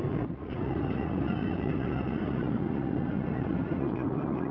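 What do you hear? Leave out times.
Road and wind noise inside a car at highway speed.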